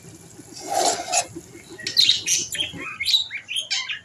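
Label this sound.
bird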